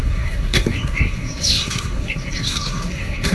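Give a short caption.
Wild birds chirping and calling.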